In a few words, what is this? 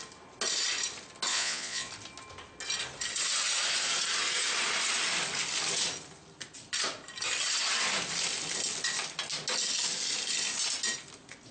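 coal shovel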